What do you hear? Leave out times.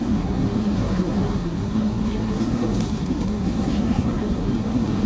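Steady low roar of an Airbus A380 in flight as heard inside the passenger cabin, engine and airflow noise holding even while the airliner descends to land.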